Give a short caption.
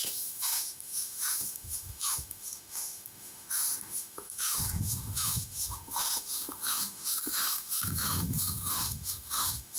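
Close-up crunching of frozen french fries being bitten and chewed: dense sharp crackles throughout, with several heavier, duller chewing bursts.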